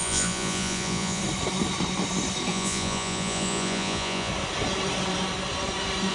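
Container wagons of a freight train running through at speed: a steady rumble of steel wheels on the rails, with a brief high squeal near the start.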